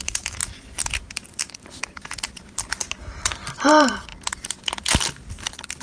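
A Pokémon card booster pack's foil wrapper being torn open and crinkled, with a string of small crackles and one sharp click about four and a half seconds in.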